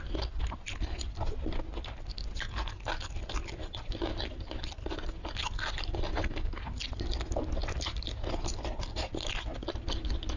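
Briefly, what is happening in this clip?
Close-miked chewing and crunching, a dense run of small wet mouth clicks and crackles: a person eating spiced chicken feet by hand.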